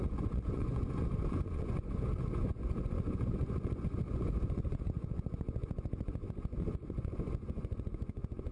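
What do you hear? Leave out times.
Open-cockpit biplane's engine running at low power while taxiing, with an uneven, choppy rumble.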